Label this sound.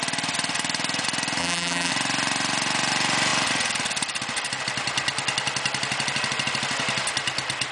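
motorcycle engine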